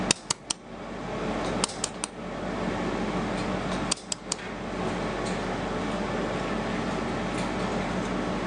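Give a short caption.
Laser welding machine running with a steady hiss, broken about half a dozen times by brief dips and sharp metallic clicks.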